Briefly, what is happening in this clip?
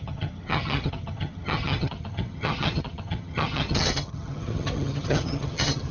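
Steady low hum of an airliner cabin at the boarding door, with irregular knocks, clicks and clatters scattered through it.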